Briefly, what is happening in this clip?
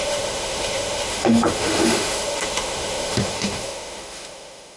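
A handful of separate clicks and knocks from handling the microphone lead and connectors of a small homemade AM transmitter, over a faint steady tone.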